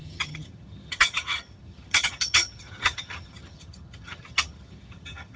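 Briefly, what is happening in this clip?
Dishes and metal utensils being handled, giving a string of irregular clinks and clatters with short ringing.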